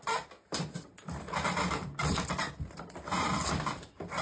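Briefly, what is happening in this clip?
Drawknife shaving a spruce leg blank on a shaving horse.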